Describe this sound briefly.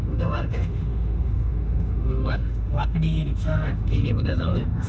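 Steady low road and engine rumble heard inside a moving car's cabin, with a man talking over it in short stretches.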